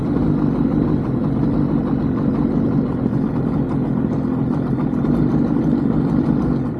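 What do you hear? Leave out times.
Jon boat's outboard motor running steadily as the boat moves across the water.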